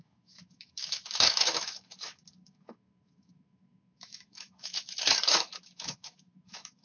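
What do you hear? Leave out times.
Foil hockey card pack wrappers being torn open and crinkled by hand.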